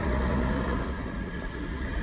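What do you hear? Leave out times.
A steady mechanical rumble with a constant hum, like a motor running.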